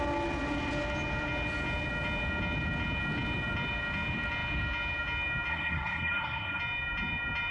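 Union Pacific train running by on the main line, a loud rumble with a steady high-pitched ringing tone held over it.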